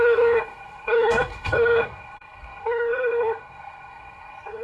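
A toy radio-control transmitter's keyed signal received on a transceiver tuned to 27.145 MHz upper sideband, heard as a beeping tone switched on and off in Morse-like dots and dashes. There are about six beeps, and the last two are fainter.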